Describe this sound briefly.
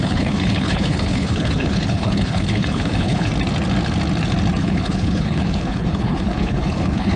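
Offshore powerboat engines.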